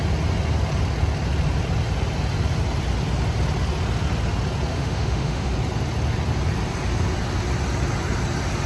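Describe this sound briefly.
Pickup trucks towing boat trailers at low speed, a steady engine and tyre rumble.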